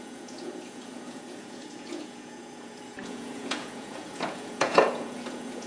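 Water running from a kitchen tap into the sink, with a few short clatters of dishes being set into a plastic dish rack in the second half.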